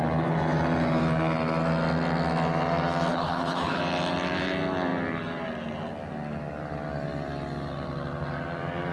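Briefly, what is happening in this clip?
Dirt-track racing motorcycle engines revving up and down as the bikes lap the oval. The sound swells and fades several times as riders come past and move away.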